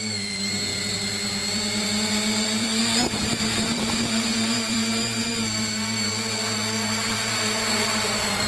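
Bambucopter Bluebird tricopter's electric motors and propellers whining steadily in flight, heard from on board, with a rougher stretch about two and a half seconds in. Near the end the whine cuts off suddenly as the motors stop after landing on the lawn.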